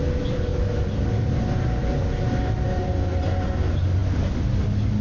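Steady low rumble and hiss of a heavily amplified quiet-room recording, with a few faint held tones for the first few seconds and no distinct strikes.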